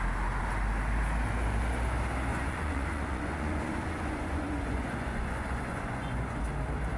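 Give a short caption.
City road traffic: a steady wash of noise from cars and buses passing on a multi-lane street, with a deep rumble underneath and the engine tone of a passing vehicle rising and falling now and then.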